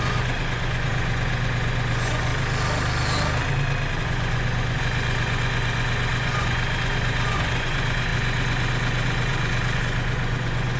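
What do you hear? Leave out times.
Compact tractor engine idling steadily while the backhoe is worked for removal.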